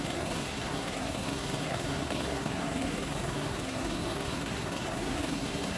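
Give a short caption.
Small fishing boat's engine running steadily.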